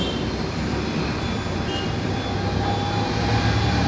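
Steady low rumbling hum of background machinery or traffic noise.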